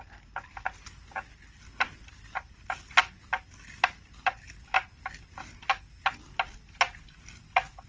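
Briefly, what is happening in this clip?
Water buffalo eating plants.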